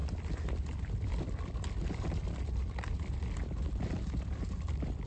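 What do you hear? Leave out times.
Footsteps and stroller wheels crunching on a gritty asphalt road, a stream of irregular small knocks. Wind rumbles on the microphone throughout.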